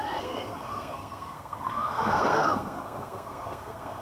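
Electric RC short-course trucks running on dirt: the whine of the electric motors rises and falls as they accelerate, with a louder rush of noise about two and a half seconds in.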